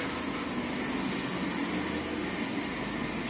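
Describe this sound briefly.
Gas-fired heat gun running with a steady fan-and-burner noise as it warms the PVC film of a stretch ceiling, with a few short sharp clicks over it.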